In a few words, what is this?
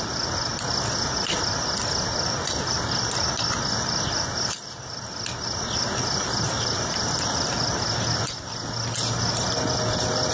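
hoof nippers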